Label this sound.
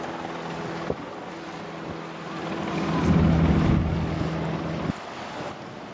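motorboat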